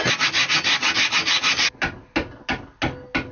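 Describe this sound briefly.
Axe chopping wood.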